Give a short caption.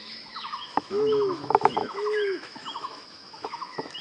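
Forest ambience: birds chirping over a steady high insect drone.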